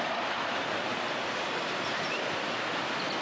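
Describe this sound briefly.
Steady outdoor background noise.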